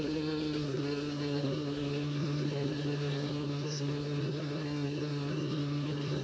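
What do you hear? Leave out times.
Komatsu PC-series hydraulic excavator's diesel engine running steadily while digging.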